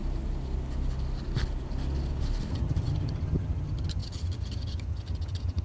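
A kitten eating rice off a plastic plate close to the microphone: small clicks, licks and scratching sounds of its mouth on the food and plate. One sharp thump a little after three seconds in.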